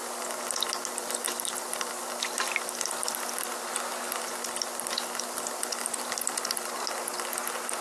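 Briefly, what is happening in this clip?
Water trickling and splashing down the steps of a resin rock-face tabletop fountain, with many irregular small drips and plinks over a steady wash and a faint steady hum underneath.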